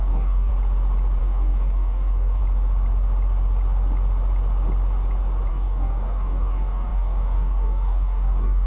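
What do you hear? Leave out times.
Detroit DD15 diesel of a 2016 Freightliner Cascadia heard from inside the cab as a steady deep drone at low revs while the truck creeps along.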